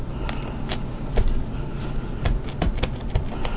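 Hands pressing a glued paper strip onto a card, with soft paper rustling and a few short light taps and clicks.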